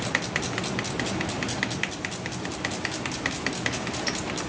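Ratchet wrench clicking rapidly and evenly, about five clicks a second, as an alternator mounting bolt on a 1990 Honda CRX is turned loose.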